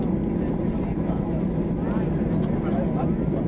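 Steady low rumble of a Boeing 737's cabin as the jet taxis after landing, with passengers talking faintly underneath.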